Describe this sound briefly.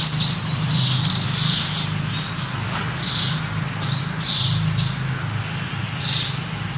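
Small birds chirping.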